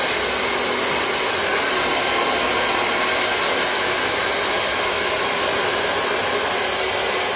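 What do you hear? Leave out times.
Handheld hair dryer running steadily as it is blown through damp hair.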